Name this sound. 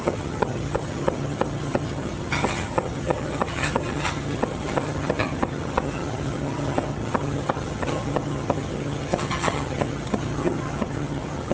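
knife chopping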